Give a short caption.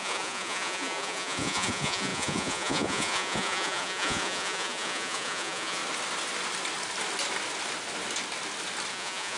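Heavy rain pouring down steadily, a dense hiss of water on surfaces.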